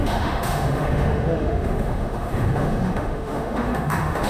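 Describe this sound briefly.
Table tennis balls clicking off bats and tables during rallies at several tables at once, with players' voices.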